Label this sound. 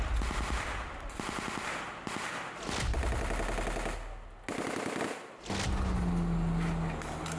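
gunfire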